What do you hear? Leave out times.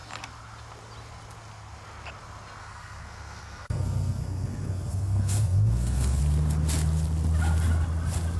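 Wind buffeting the camera microphone.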